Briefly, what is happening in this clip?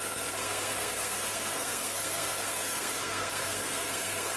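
Gravity-feed paint spray gun hissing steadily as it sprays paint onto a car's door panel, with a steady motor hum underneath.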